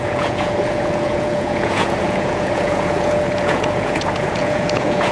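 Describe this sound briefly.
Open-air waterside noise of wind and water, with a steady distant engine drone and scattered small clicks.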